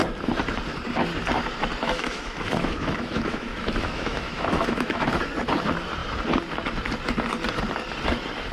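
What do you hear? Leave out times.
Mountain bike riding down a dry, rocky trail: steady tyre noise over loose gravel and pine needles, with frequent sharp knocks and rattles as the bike hits stones.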